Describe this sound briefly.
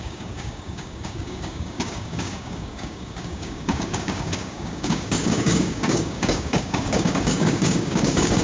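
ScotRail electric multiple unit rolling past over the station pointwork, its wheels clattering over rail joints and points.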